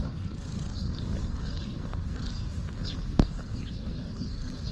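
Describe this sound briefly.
Brown tabby-and-white cat purring steadily while being stroked, with a few scattered sharp ticks.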